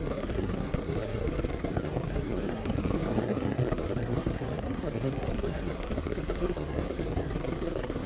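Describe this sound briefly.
Onboard sound of a radio-controlled model motor glider's propeller and motor running steadily at full power through the launch and climb, with wind rushing past the camera.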